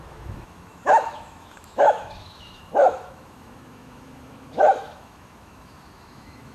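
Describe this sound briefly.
A dog barking in short single barks.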